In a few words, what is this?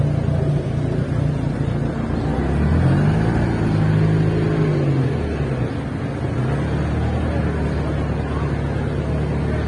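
car engine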